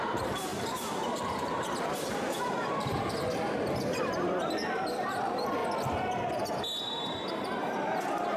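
Live court sound of a basketball game: a basketball bouncing on the hardwood court, with repeated knocks, amid the voices and shouts of players and spectators.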